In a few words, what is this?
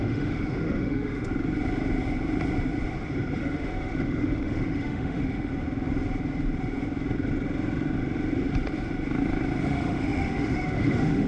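vehicle engine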